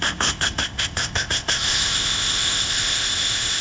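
Stovetop pressure cooker venting steam through its lid valve as the pressure is released manually after cooking. The steam spurts in rapid pulses, about six a second, then about two seconds in it settles into a steady hiss.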